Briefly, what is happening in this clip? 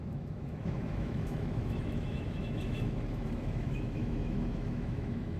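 Engine and road noise of a moving vehicle, a steady low rumble.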